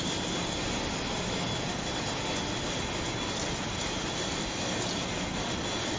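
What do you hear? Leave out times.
Heavy-duty vertical lathe running, its cutting tool turning a metal workpiece: a loud, steady grinding machining noise with a thin high whine.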